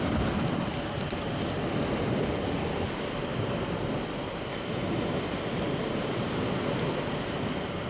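Steady rushing of wind and surf on a beach, with a few faint clicks.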